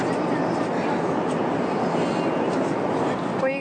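Steady airliner cabin noise in flight, an even hum of engines and airflow. A voice comes in near the end.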